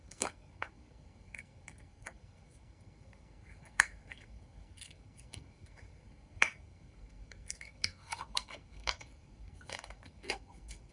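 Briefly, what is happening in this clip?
Slime being mixed and handled.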